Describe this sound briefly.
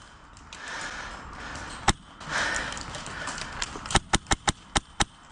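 Shots from an MTW Billet HPA airsoft rifle firing at a target: sharp pops, a few single shots spaced apart.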